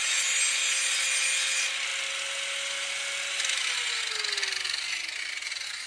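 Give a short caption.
Electric angle grinder grinding the edge of a steel lawn mower blade to sharpen it, a harsh steady grinding with the motor's whine.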